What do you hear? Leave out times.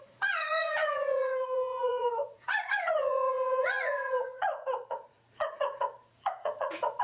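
Cairn terrier howling: a string of about nine long howls, each starting high and sliding down in pitch, with short breaks between them.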